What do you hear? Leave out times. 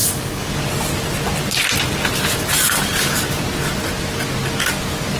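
A 15 cm square of origami paper handled and folded corner to corner into a triangle on a cutting mat.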